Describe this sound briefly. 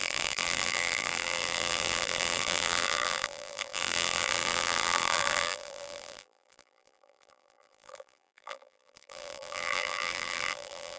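Wood lathe running while a gouge cuts a pine-and-plywood bowl: a steady hum under the hiss and rasp of the cut.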